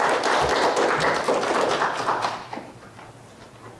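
Audience applauding, dying away about two and a half seconds in.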